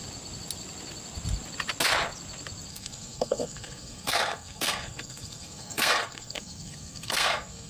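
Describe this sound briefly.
A steady high insect drone.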